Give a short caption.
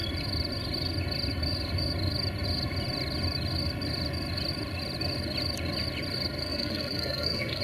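Crickets chirping in an even, rapid pulse over a faint, steady low rumble and drone, the sound of the distant diesel freight locomotives climbing a grade.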